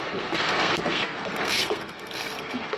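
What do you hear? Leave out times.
Shimano Twin Power spinning reel under heavy load from a hooked, running fish, its drag and gears ratcheting in irregular clicks.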